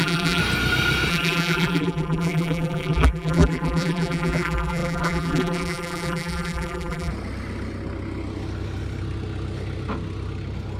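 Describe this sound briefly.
Compact loader tractor's engine running steadily at raised throttle.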